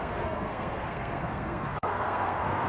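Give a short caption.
Jet engines of a four-engine airliner climbing away, a steady rumble.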